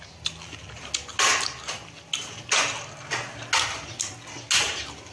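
Someone eating the stir-fried duck close to the microphone: about ten short, crisp crunches and clicks at irregular spacing, the loudest about one and a half seconds in.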